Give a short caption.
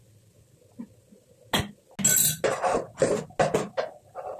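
Kitchen utensils clicking and knocking against a granite-coated wok and a plastic jar of shrimp paste.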